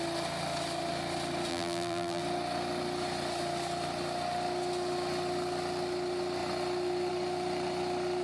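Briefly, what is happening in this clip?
Billy Goat DL1801VE truck-mounted leaf vacuum, driven by an 18 hp engine, running steadily at full speed while its hose sucks up dry leaves: a loud, even engine-and-fan drone over a rushing of air and leaves. Its pitch dips slightly now and then as the hose takes in more leaves.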